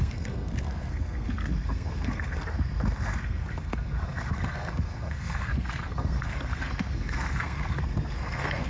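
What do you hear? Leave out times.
Wind rumbling on the microphone outdoors, with scattered scuffs and clicks of footsteps and handling.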